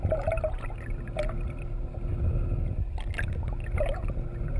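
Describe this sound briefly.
Water heard through an underwater camera.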